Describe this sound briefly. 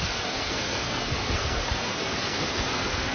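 Tall mountain waterfall cascading down a rock face into a pool: a steady, dense rushing of falling water, its tone shifting a couple of times.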